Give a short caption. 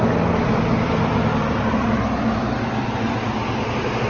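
A 1988 Toyota Supra MK3 running steadily at a standstill.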